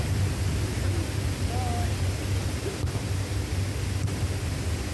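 Sharp smacks of a volleyball being struck during play, the loudest about three seconds in and a few lighter ones around it, over a steady low rumble.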